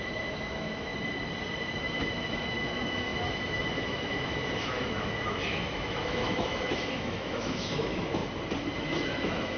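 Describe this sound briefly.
Class 377 Electrostar electric trains moving through the platform.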